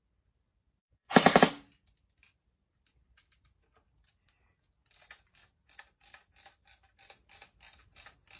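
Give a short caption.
AEG airsoft rifle firing on full auto.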